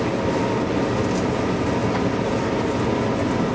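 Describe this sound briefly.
Cabin noise inside a New Flyer C40LF CNG low-floor bus riding, with the engine and drivetrain running under a steady rumble and the odd rattle.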